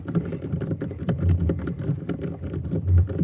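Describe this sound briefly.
Dense, rapid small clicking and rustling from wires being handled and worked into the terminals of an MPPT solar charge controller.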